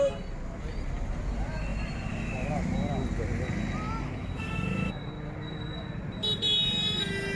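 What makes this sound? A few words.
vehicle horn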